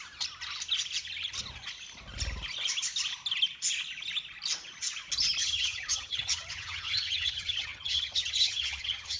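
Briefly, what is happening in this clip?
Budgerigars warbling and chattering: a steady, unbroken stream of fast, high chirps, squawks and clicks.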